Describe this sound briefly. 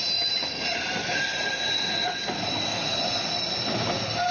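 Freight train wagons rolling past close by, their steel wheels squealing in several steady high tones over the low rumble and clatter of the running gear.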